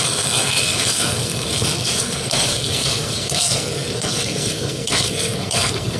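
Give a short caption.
Spiced potato, pointed-gourd and prawn filling sizzling in a metal wok while a steel spoon stirs and scrapes it against the pan.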